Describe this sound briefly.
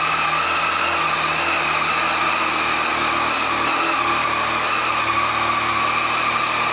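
Yamaha Tracer 900 GT's 847 cc inline-three engine idling steadily, with no revving.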